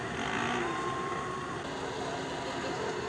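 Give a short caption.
Several dirt bike engines revving at once, each rising and falling in pitch as the throttles are blipped on a rocky climb, overlapping into a continuous din.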